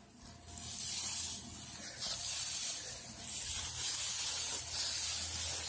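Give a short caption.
Loose dry hay rustling as it is pushed and pulled by hand right against the microphone, in uneven surges.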